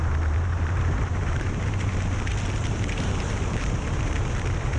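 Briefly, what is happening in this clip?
Loud, steady wind rush on the microphone of a motorcycle-mounted camera at road speed, over the low drone of a Yamaha FJR1300's inline-four engine that rises and eases slightly in pitch a few times.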